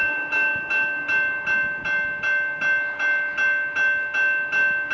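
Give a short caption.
Railroad grade-crossing bell ringing steadily in a regular pulse throughout.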